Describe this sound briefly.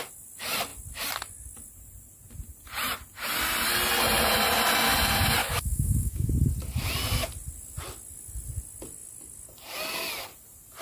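Cordless drill driving screws into the wooden planks of a well cover.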